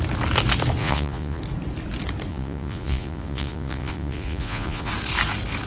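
Plastic wrapping crinkling faintly as it is peeled off a canvas board, with louder crackling near the end.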